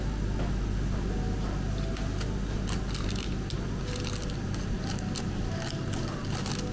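Small plastic instant-soup sachets rustling and clicking as a hand sorts through them in an acrylic dispenser box, with a steady low hum of room ventilation underneath.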